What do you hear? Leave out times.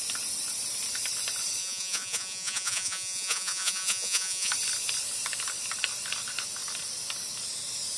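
Aerosol spray-paint can (Rust-Oleum American Accents) spraying onto canvas.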